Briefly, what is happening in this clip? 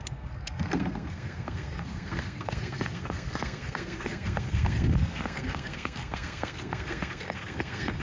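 Running footsteps on a rubberized running track, a quick, even rhythm of foot strikes, over a low rumble.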